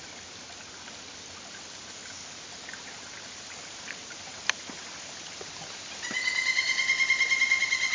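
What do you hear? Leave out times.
Steady trickle of running water from a small woodland stream.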